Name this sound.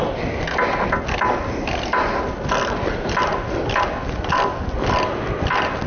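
ratchet wrench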